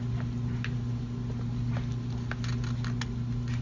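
A steady low electrical hum of room tone, with a few faint scattered clicks and small taps.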